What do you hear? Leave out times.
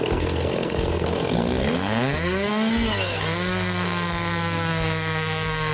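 Gasoline chainsaw cutting along a spruce log. The engine revs up, holds under load in the wood and drops back again several times.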